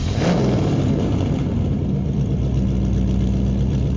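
Car engine revving once about half a second in, then settling into a steady low rumble.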